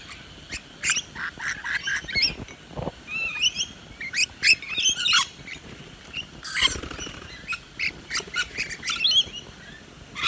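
A flock of rainbow lorikeets chattering and screeching at close range, a steady run of many short, high, quickly bending calls overlapping one another.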